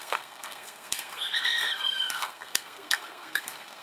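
Metal ladle stirring chicken and vegetables in a large aluminium pot, scraping and clinking against the pot's sides. About halfway through, a bird calls once: a short cry that falls in pitch at its end.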